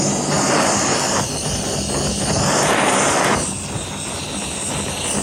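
Handheld gas blowtorch flame hissing steadily as it singes the skin of a raw whole chicken, swelling louder twice, about half a second in and again about two and a half seconds in.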